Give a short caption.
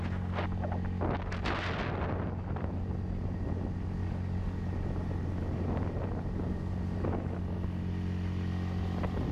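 6 hp Storm F6 outboard motor running steadily at high throttle, driving an inflatable boat on the plane.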